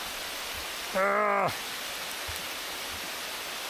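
Steady hiss of rain falling on woodland. About a second in comes one short voiced sound, half a second long, that drops in pitch at its end.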